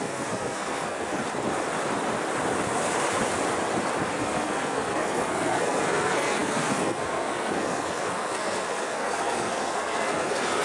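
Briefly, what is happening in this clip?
Small sea waves washing and splashing over shoreline rocks.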